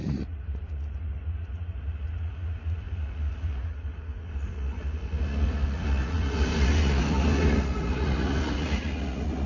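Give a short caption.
Norfolk Southern freight cars (covered hoppers and boxcars) rolling past close by, with a steady heavy rumble of wheels on rail.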